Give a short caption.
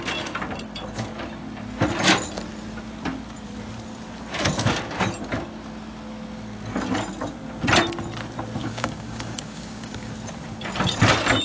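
Tracked hydraulic excavator running steadily close by.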